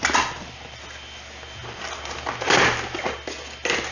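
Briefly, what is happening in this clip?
Trading card packs and cards being handled: plastic wrappers crinkling, with irregular short crackles and taps.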